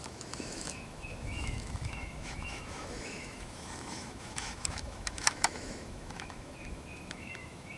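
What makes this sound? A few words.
outdoor ambience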